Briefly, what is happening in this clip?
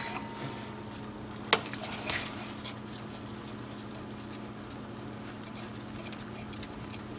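Small metal clicks and handling noise as a steel brake line fitting is threaded into the flexible brake hose by hand.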